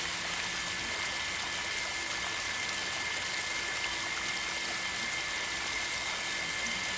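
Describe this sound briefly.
Small battery-powered DIY water pump, a little DC motor, running steadily with a constant high whine as it pushes water through a plastic hose.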